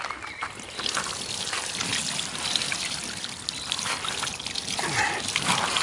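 Water pouring in a steady stream from a plastic watering can over a large mirror carp, splashing off the fish.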